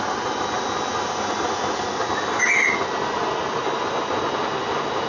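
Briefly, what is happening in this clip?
Homemade used-oil stove burner running with a strong flame: a steady rushing hiss with a faint steady whine.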